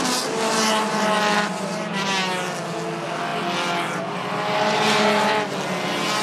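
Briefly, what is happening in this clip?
A pack of pure stock race cars running laps on a short oval, many engines at once, each rising and falling in pitch as the cars accelerate off the turns and pass by, with a little tyre squeal.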